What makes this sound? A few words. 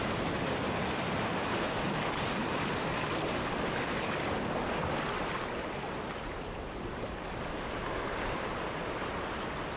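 wind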